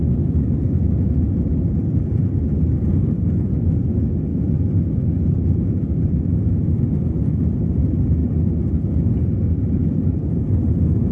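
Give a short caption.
Jet airliner heard from inside the cabin while taxiing: a steady, even low rumble of engines and airframe.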